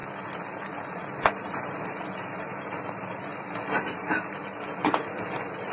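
Cornflour-coated pasta pieces, freshly dropped into hot oil, deep-frying in a pan: a steady sizzle with scattered sharp crackles and pops.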